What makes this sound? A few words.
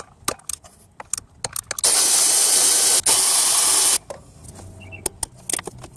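ratchet wrench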